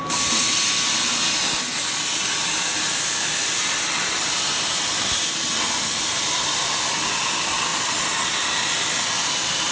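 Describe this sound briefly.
CNC plasma cutter torch cutting steel plate: a loud, steady hiss of the plasma arc and air that jumps up a moment in as the torch restarts after its pause between cuts, with a thin high whistle over parts of it.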